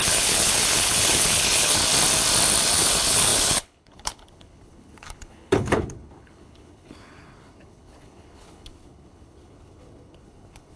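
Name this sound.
power ratchet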